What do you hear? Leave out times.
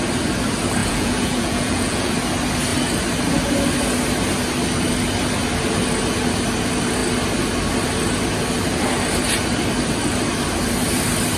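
Steady noise of a factory glazing line's machinery running, with a low constant hum underneath.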